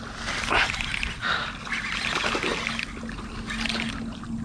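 Water trickling and splashing lightly as a fishing lure is worked across shallow, weedy water, with one sharp click about a second in.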